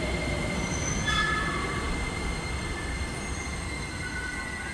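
Beijing Subway Batong line train with a Toyo Denki IGBT-VVVF inverter, moving at low speed along the platform: the inverter and traction motors whine in several thin high tones over wheel rumble, with one tone falling in pitch at the start as the train slows.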